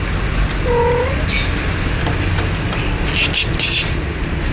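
A tabby kitten gives one short meow about a second in. Near the end come a few short scratchy rasps, the loudest sounds here.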